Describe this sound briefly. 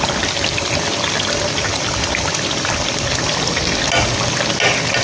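Chicken and tomatoes in ghee sizzling softly in an aluminium karahi.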